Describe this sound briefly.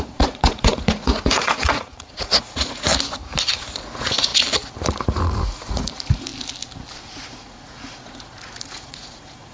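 Slime mixed with bingsu beads being squeezed and stretched by hand close to the microphone, giving rapid crackling and popping.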